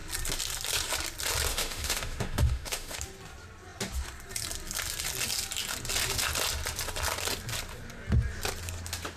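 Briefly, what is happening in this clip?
Foil trading-card pack wrappers crinkling and tearing as packs are handled and ripped open.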